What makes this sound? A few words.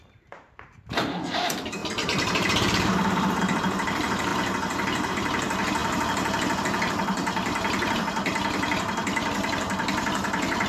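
tractor engine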